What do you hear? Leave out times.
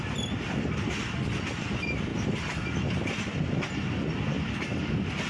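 Passenger train coach running along the track, heard from an open doorway: a steady rumble of wheels on the rails.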